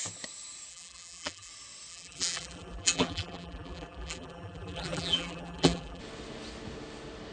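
Steady hum of a water-bath PCR thermal cycler, with clicks and knocks as a metal rack of well plates is handled and loaded into it; the sharpest knock comes about five and a half seconds in. A short hiss in the first half-second.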